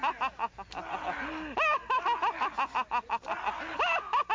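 Several men's voices whooping, hollering and cackling with laughter in quick, high-pitched cries that rise and fall.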